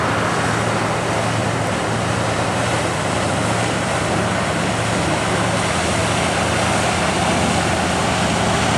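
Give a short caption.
Road traffic going by close to the microphone.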